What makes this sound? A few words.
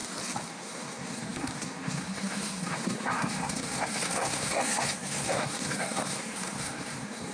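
dog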